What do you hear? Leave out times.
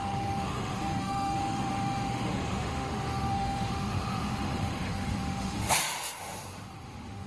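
NJ Transit electric locomotive standing close by, running with a steady low rumble and a steady whine.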